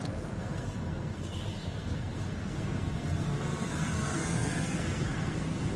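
Steady engine and road rumble inside a moving car's cabin, with a brief hiss about four seconds in.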